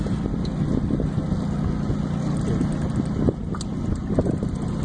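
Wind rumbling steadily on the microphone over choppy open water, with a few short clicks.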